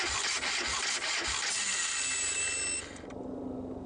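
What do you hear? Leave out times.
Honda TRX300EX single-cylinder engine being cranked over with the choke on and oil squirted onto its valve seats to raise its low compression.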